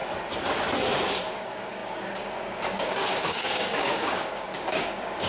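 Scattered knocks and clatter of kitchen items being handled and moved, the sharpest knock about half a second in and a few more near the end.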